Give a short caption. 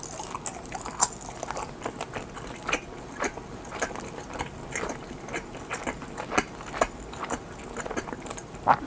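Close-miked chewing of chewy mozzarella cheese-filled rice cakes (tteok): continual soft, sticky, wet mouth sounds with irregular small clicks.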